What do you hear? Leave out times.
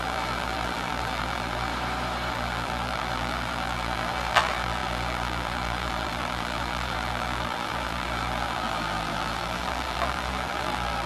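2004 Chevrolet C7500 truck's engine idling steadily.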